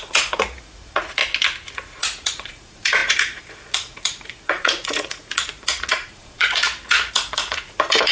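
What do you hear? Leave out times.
Ratchet and torque wrench clicking in short quick runs as the timing cover bolts are run down and torqued to 45 inch-pounds, with brief pauses between bolts.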